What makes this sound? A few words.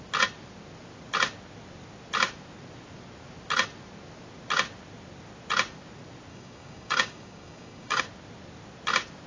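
click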